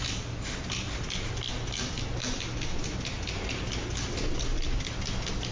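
Hand trigger spray bottle misting detailing cleaner onto a car roof: a rapid run of short sprays, each a quick hiss, about three or four a second.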